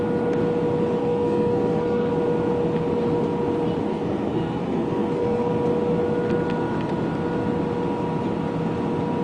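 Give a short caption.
Cabin noise of an Airbus A320 descending on approach with flaps extended.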